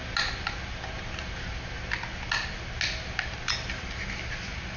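Plastic parallax scope wheel being handled and fitted onto a rifle scope's turret: about eight light clicks and taps, spaced irregularly, as the wheel and the hex key in its set screw knock and shift. A faint steady hum lies underneath.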